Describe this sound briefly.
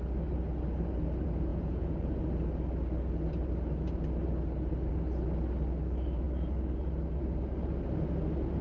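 Cabin noise of a Boeing 737-700 in cruise, heard at a window seat beside the wing and CFM56 engine: a steady drone with a low hum.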